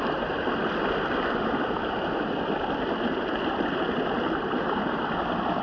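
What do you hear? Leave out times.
Hot-spring water rushing and splashing down a rock channel in a small cascade.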